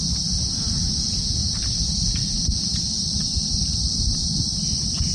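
Steady, high-pitched insect chorus in the forest, unbroken throughout, with a few faint taps and one slightly sharper tick about halfway through.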